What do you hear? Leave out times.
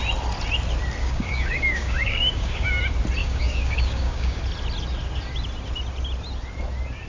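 Outdoor birdsong.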